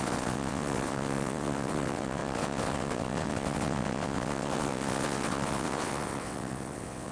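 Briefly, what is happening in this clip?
Ocean waves breaking and washing over the shore: a continuous rush of surf that swells and eases.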